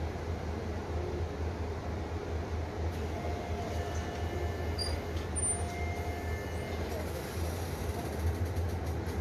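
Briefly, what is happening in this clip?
City bus on the move, heard from inside the passenger cabin.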